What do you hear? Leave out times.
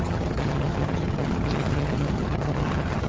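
Cheerson CX-20 quadcopter's motors and propellers humming loud and steady, heard from the camera on board the flying drone, with wind noise on the microphone.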